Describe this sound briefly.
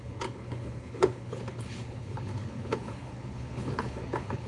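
Screwdriver turning a screw into the plastic base of an electric juicer.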